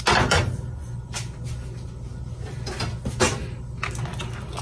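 A metal cooking pot set down on a gas stove's grate with two quick clunks just after the start, followed by a few lighter knocks of a spoon against the soup pan as it is stirred.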